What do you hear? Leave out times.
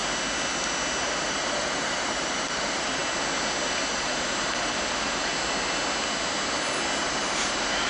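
Freight train approaching along the station tracks: a steady rushing rumble that grows gradually louder.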